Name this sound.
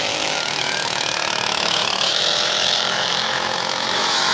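lawn mower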